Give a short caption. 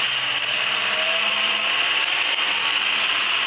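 Unimog diesel engine running steadily, heard from the cab.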